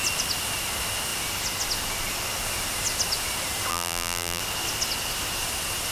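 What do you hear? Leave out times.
Steady rushing of a waterfall.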